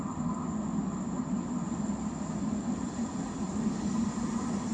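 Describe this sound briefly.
Belgian AM86 electric multiple unit approaching along the platform on a curve. Its running noise grows slowly louder, with a thin high steady squeal from the wheels.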